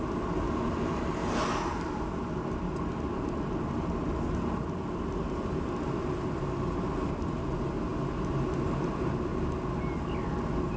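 Steady engine and road noise of a vehicle driving along at speed, heard from inside the cabin. About two seconds in, an oncoming car passes with a brief whoosh.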